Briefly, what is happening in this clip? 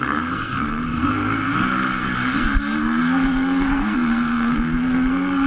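Enduro dirt bike engine heard from the bike itself, pulling hard under acceleration, its revs climbing and dropping back at each gear change several times over.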